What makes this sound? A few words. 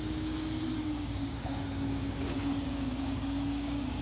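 concrete pump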